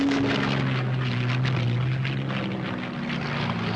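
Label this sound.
propeller aircraft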